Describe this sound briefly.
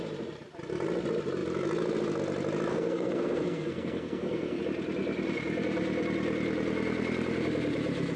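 Tuned Zastava Yugo rally car's engine revving up and down as it drives in.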